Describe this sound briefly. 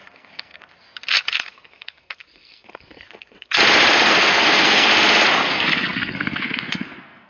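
IWI Negev 5.56×45 mm light machine gun, still soaked and dripping from its water test, firing full-auto.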